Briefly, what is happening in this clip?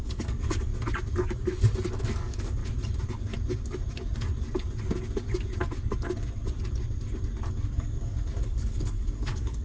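Newborn puppies suckling at their mother dog, with small wet clicks and smacks scattered throughout. Underneath runs a steady low rumble and a faint high whine.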